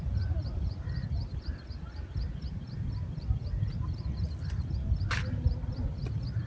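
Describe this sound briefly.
Low rumble of wind and handling on a phone microphone outdoors.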